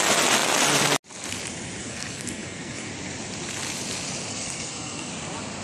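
Heavy rain falling, a dense steady hiss that cuts off abruptly about half a second in; after it only a faint steady hiss remains.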